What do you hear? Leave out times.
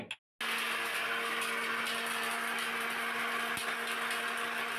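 Electric mixer grinder (mixie) running steadily, grinding green cardamom seeds to powder in its stainless-steel jar.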